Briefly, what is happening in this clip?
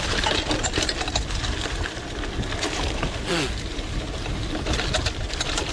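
Mountain bike riding down a dirt downhill trail: tyres rolling over dirt and leaf litter, with many small clicks and knocks from the bike rattling over the bumps, under a steady low rumble of wind on the microphone.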